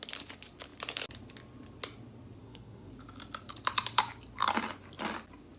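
A person biting into and chewing a crisp, sauce-flavoured Japanese cracker snack: close, irregular crunches, loudest about three and a half to four and a half seconds in.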